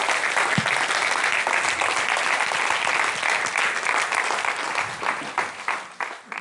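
Audience applauding with many hands clapping, growing gradually fainter and cutting off near the end.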